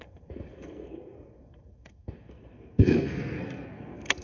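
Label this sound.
shotgun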